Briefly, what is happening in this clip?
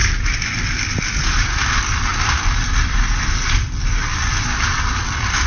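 Technofix tin clockwork shunting train running: the wound spring motor whirs and the tin wheels rattle steadily along the tin track, with occasional sharper clicks.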